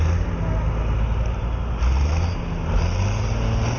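Vintage diesel tractor engine running hard under load during a pull, its pitch climbing about three seconds in.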